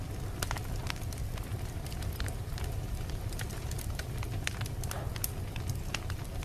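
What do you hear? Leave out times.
Wood fire in a fireplace crackling, with frequent sharp pops over a steady low rumble.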